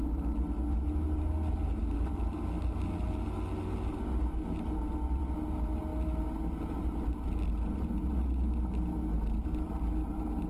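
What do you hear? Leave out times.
C5 Chevrolet Corvette race car's V8 engine heard from inside the cockpit, running hard under load through corners and accelerating, with wind and road noise.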